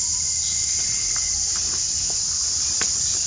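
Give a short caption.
Steady high-pitched insect chorus, unbroken throughout. A few faint short whistled calls sound now and then over it.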